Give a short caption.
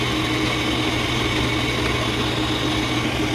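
Steady machine hum and hiss of room tone.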